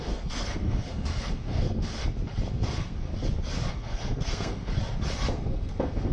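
Metal hand plane shaving the edge of a wooden strip in quick back-and-forth strokes, about three a second, that stop about five and a half seconds in, over a steady low rumble.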